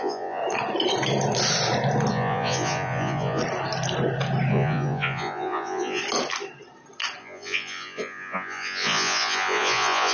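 Close-up eating sounds: a person chewing a meat-stuffed bell pepper with sauce, with occasional clinks of a metal fork against a plate, the sharpest about six seconds in.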